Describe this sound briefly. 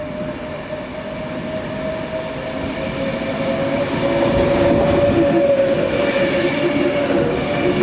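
A train passing.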